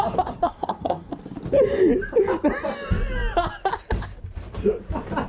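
Men laughing in several voices, with a few sharp knocks in between.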